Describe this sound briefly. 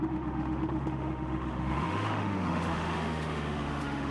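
Car engine running.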